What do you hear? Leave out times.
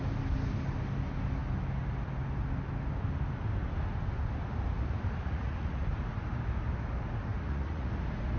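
Steady roar of road traffic with wind on the microphone.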